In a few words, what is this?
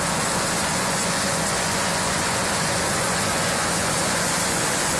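threshing machine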